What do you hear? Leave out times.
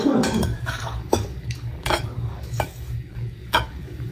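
Metal spoons and forks clinking and scraping against ceramic plates as people eat, in scattered, irregular clicks.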